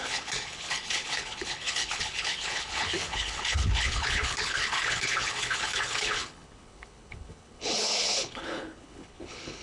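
A spoon stirring hot cocoa in a steel saucepan, with quick clinks and scrapes against the metal, for about six seconds before it stops. A short rushing noise follows about eight seconds in.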